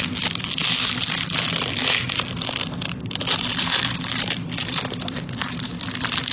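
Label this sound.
plastic wrapper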